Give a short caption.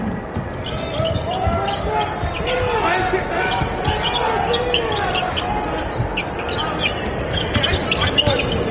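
Court sound from a live basketball game: a ball being dribbled on a hardwood floor with short, sharp knocks throughout, and players and coaches calling out. The sound carries in a large, nearly empty arena.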